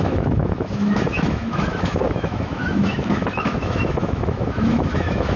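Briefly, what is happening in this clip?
Railway carriage running along the track: a steady low rumble with irregular clacks and knocks from the wheels and coachwork, and a few short squeaks.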